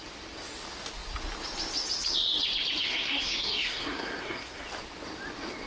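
A songbird sings one fast, trilled phrase lasting about two seconds and ending in a falling flourish, over a faint steady high-pitched background.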